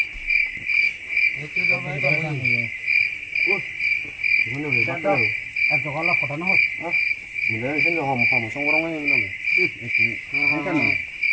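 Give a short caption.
Crickets chirping steadily.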